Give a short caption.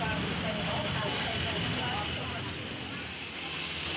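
Steady street traffic noise under indistinct background voices, with a few light clicks.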